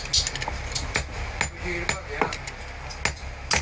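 Sharp metal-on-metal knocks and clinks of steel lock plates and parts being handled and set down on a steel bench block, about eight at irregular intervals, each with a brief ring.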